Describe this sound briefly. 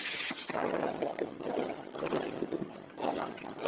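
Aerial fireworks going off in a rapid, continuous barrage of bangs.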